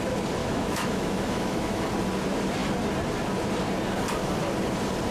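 Mobile belt-conveyor truck loader, driven by an Interroll drum motor, running steadily as a constant mechanical din with a faint hum, and two sharp knocks, about a second in and about four seconds in.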